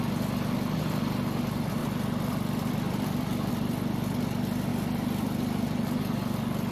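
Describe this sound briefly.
Garden tractor's engine running loud and steady while the tractor drives across the lawn, an even drone with no change in speed.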